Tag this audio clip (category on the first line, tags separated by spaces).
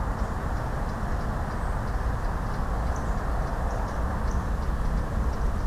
Soundscapes > Nature
soundscape natural-soundscape phenological-recording field-recording nature meadow alice-holt-forest raspberry-pi